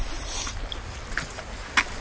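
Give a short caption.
Outdoor ambience: low wind rumble on a phone microphone.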